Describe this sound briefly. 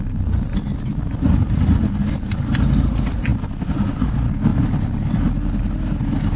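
A 4x4's engine running at low speed, heard from inside the cab as a steady low rumble, with occasional knocks and rattles as the vehicle bumps over a rough, rutted track.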